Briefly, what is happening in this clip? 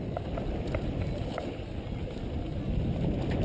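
Wind buffeting the microphone of a bike-mounted camera and a knobby bike tyre rolling over packed dirt jumps, with scattered light clicks and rattles from the bike.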